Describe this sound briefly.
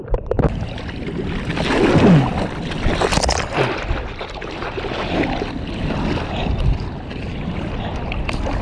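Ocean water sloshing and splashing around an action camera held at the surface while paddling out in surf, with wind buffeting the microphone.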